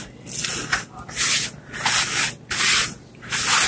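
A hand mixing crumbly pie dough of flour, shortening and water in a plastic bowl: a steady series of about six gritty rubbing strokes, roughly one and a half a second, as the water is worked into the dough.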